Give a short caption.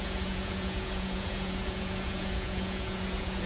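Steady drone of a C-130J's four turboprop engines and propellers heard inside the cockpit: a constant low hum over an even rushing noise.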